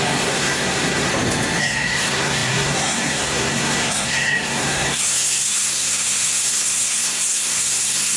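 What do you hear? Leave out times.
Okuma Howa 2SP-35H twin-spindle CNC lathe running its cycle behind the enclosure window.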